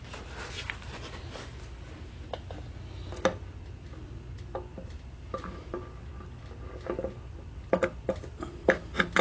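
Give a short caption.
Metal parts clinking and tapping as the reverse idler gear and its steel cover plate are fitted over the studs of a Ford 5-speed tractor transmission case. The clicks are scattered.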